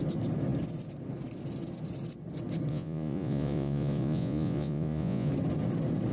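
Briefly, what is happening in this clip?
Hardness-test file (Tsubosan HRC60) scraped in quick repeated strokes across the edge of a hardened 1084 carbon-steel blade. A file test like this is meant to show whether the file skates rather than bites, and the blade is judged fully hardened at about 63-64 HRC. A steady low rumble of background noise sits under the scrapes.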